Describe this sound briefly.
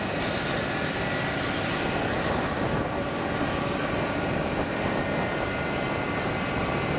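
Airbus A321neo's two Pratt & Whitney PW1100G geared turbofans at takeoff thrust during the takeoff roll.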